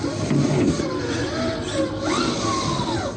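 Redcat Gen 8 V2 RC crawler's electric motor and gear drivetrain whining, the pitch rising and falling as it crawls down off a brick pile under changing throttle. The whine is the noisy gear sound the owner calls just a characteristic of these trucks.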